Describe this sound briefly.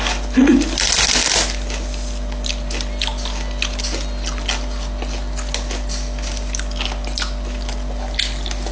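Crunching of Doritos tortilla chips being chewed: an irregular run of crisp crackles and clicks.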